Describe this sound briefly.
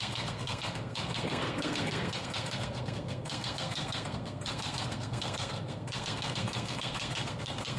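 Fast typing on a keyboard, keys clicking in long continuous runs broken by a few short pauses.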